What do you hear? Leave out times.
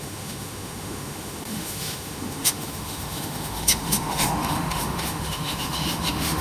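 Scraping and rubbing against the paint pans of a vintage tin watercolour box.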